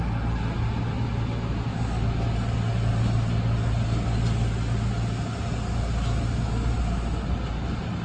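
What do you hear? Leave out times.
Kintetsu express train running, heard from inside the car: a steady low rumble of wheels on rail and running gear, with a few faint clicks.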